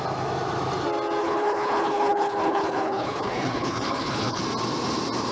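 Diesel freight locomotive's multi-chime air horn sounding one blast of about two seconds, starting about half a second in, over the loud rush of the train passing at high speed. After the horn stops, the wheel and car noise carries on with clicks of wheels over rail joints.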